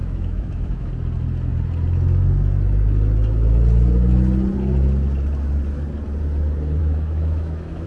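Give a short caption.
Steady low rumble of city street traffic.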